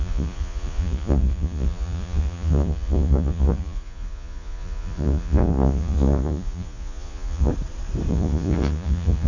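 The power rear tonneau lid of a Mitsubishi 3000GT Spyder's retractable hardtop being driven up and back down, with irregular mechanism noises that bunch up around the middle as the lid reaches full height. A steady low rumble runs underneath.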